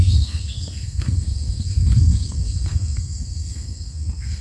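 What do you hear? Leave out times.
Lakeside ambience.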